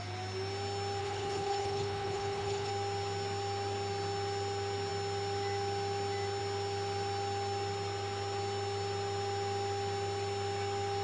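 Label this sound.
CNC spindle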